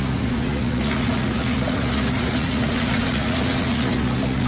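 Water running steadily from a ribbed hose into a plastic bucket over a constant low electrical hum.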